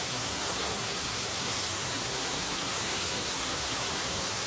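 Loud, steady roar of a fast-flowing river rushing over rocks in white-water rapids below a waterfall, with the flow running high.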